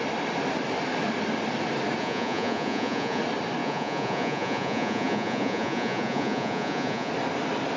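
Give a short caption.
PKP Intercity passenger coaches rolling past along the platform: a steady rush and rumble of wheels on rails.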